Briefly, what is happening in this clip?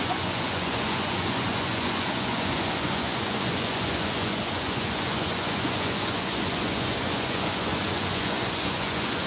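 Waterfall pouring down over rocks close by: a steady, loud, even rush of falling water.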